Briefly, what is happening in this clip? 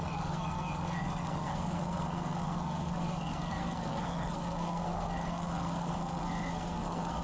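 Sharp-tailed grouse calling on a lek: scattered short clucking and cackling calls over a steady low hum.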